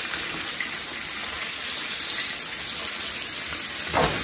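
Blacktail deer steaks frying in hot fat in a nonstick pan, a steady sizzle. A short knock a little after four seconds in as a fork works the steak against the pan.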